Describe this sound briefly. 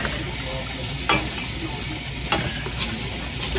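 Metal utensils clicking and scraping against a stainless steel pan as soft rice noodles are tossed and stirred, over a steady faint sizzle.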